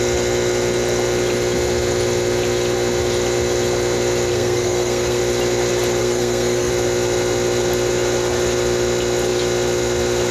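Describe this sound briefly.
Steady hum of an aquarium pump, with a constant sound of moving water.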